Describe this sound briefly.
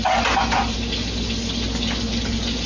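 Italian sausages frying in a skillet, a steady low sizzle.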